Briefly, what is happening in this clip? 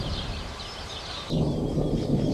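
Many small birds chirping steadily in open countryside.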